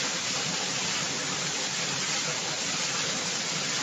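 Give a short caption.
Rainwater pouring down through a leaking ceiling onto a tiled floor, a steady, unbroken rushing.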